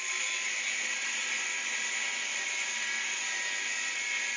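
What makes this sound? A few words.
angle grinder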